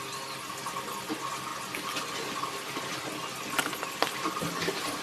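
A few faint clicks from a plastic bottle's screw cap being twisted, over a steady hiss.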